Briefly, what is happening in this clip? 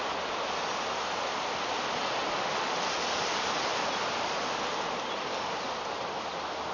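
Sea surf breaking on a sandy beach.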